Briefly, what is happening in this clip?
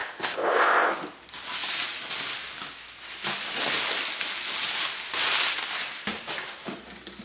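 A hard plastic lens case being opened and a large telephoto lens lifted out and handled: scattered knocks, rubbing and rustling.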